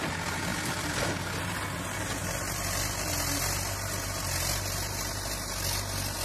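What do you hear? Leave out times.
Backhoe loader's diesel engine working under load, its pitch shifting a few times as the machine digs, backs up and raises its loaded bucket.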